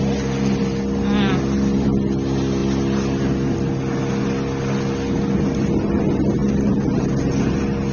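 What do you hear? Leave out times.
Motorboat engine running steadily at speed, with water rushing against the hull and wind on the microphone.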